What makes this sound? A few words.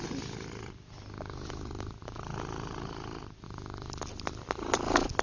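cat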